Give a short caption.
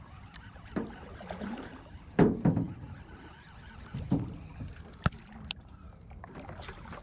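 A few irregular knocks and thumps of gear being handled in a small fishing boat.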